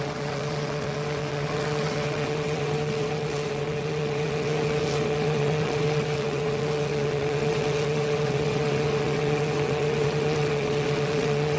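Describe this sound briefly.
Motor-driven threshing machine running steadily with a strong, even machine hum while dry Job's tears stalks are fed into it.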